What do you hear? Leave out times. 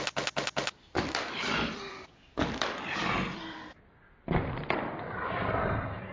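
Rapid breathy bursts of stifled snickering close to the microphone.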